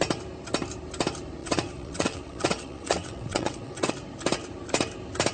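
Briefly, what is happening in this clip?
Shop press driving a 2005 Toyota Highlander's front hub spindle into its new wheel bearing.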